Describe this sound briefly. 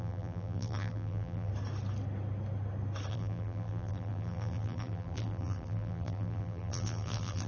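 Small scattered clicks and light rustles of walnut pieces being picked by hand from a ceramic plate and dropped onto brownie batter.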